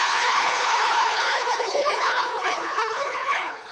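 A large group of young children's voices talking over one another at once: a steady, dense chatter that stops abruptly just before the end.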